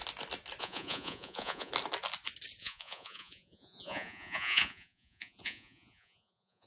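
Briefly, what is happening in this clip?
A small plastic bag of diamond painting drills being torn open and handled.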